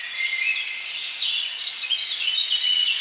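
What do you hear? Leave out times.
Background chorus of small birds: many high, quick repeated chirps and trills overlapping throughout, with a faint steady hum beneath.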